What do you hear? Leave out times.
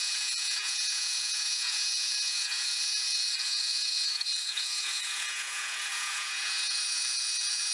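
A small power saw cutting a knife blank out of O1 tool steel.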